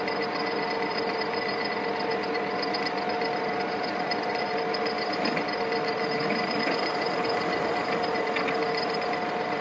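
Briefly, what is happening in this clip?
Metal lathe running at a steady speed while turning a metal workpiece, its headstock gearing giving a steady whine.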